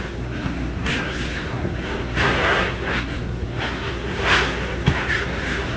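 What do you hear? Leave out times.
Cotton sheet rustling in irregular strokes as it is pulled and slid over a foam mattress.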